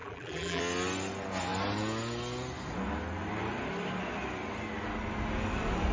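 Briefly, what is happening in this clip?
Vehicle engines revving up and accelerating, a dune buggy and a semi tanker truck.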